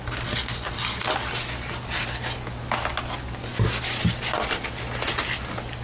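Sheets of old book-page paper being handled and moved across a tabletop: faint, scattered rustles and light taps, with a couple of small knocks about four seconds in.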